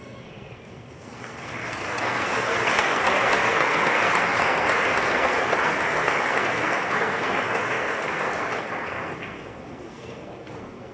Iglesia de Santa Bárbara, Mompós, Bolívar, Colombia - Concierto en la iglesia De Santa Bárbara
Concierto de Semana Santa en la iglesia de Santa Barbara. El repertorio estuvo a cargo de la Camerata Heróica, un ensamble de jóvenes de Cartagena, Colombia.
April 2022